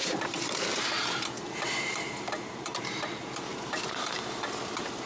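A car's electric power-window motor whines and stops just after the start. Then comes a run of light, fairly regular ticks, about three a second, inside the car's cabin.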